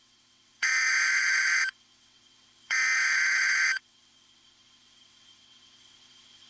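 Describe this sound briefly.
NOAA Weather Radio emergency alert signal.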